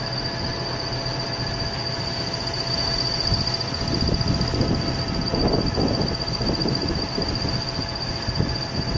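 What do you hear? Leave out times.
Vertical milling machine cutting a keyway into a metal shaft with an end mill under coolant: the machine runs with a steady high-pitched whine.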